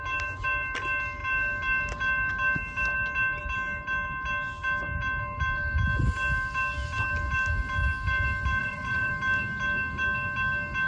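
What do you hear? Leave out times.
Railroad grade-crossing bell ringing steadily as an unbroken set of tones, over an uneven low rumble.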